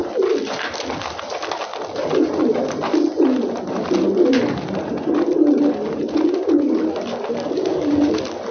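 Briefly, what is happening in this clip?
Several domestic fancy pigeons cooing continuously, their calls overlapping, with light clicks of beaks pecking at grain on a feed tray.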